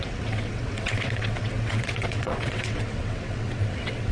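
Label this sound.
plastic bag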